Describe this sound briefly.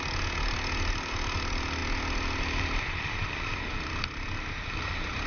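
Racing ride-on lawn mower's engine running hard, heard from on board the mower with a heavy rumble, the engine note rising and falling with the throttle.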